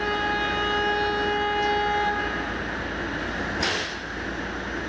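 Train horn blowing one steady note for about two and a half seconds over the running rumble of a moving passenger train, followed by a single sharp knock near the end.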